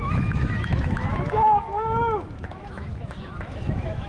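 Several high-pitched excited voices shouting and cheering at once in celebration of a win, with two long drawn-out calls the loudest about halfway through before the cheering eases off.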